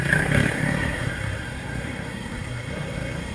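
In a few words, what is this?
ATV engine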